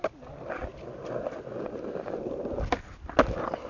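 Skateboard wheels rolling on a concrete path, then the sharp pop and the board slapping down as the rider tries a heel flip, the loudest knocks about three seconds in.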